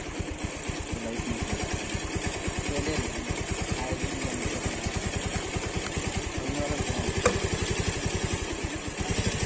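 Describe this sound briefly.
Car engine idling steadily, a low, even run of firing pulses.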